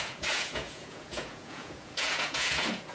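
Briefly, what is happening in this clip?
Wooden spoon pressing and scraping a sticky nut-and-coconut mixture across parchment paper on a metal baking sheet: several short scrapes and paper rustles.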